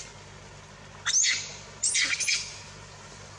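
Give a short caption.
Baby monkey screaming in shrill, short calls that sweep down in pitch.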